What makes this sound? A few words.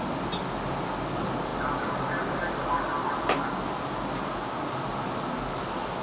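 siren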